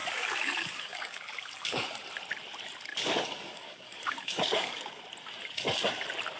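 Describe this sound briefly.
Muddy floodwater splashing as bamboo plunge-basket fish traps are slammed down into it again and again, with water sloshing around wading legs.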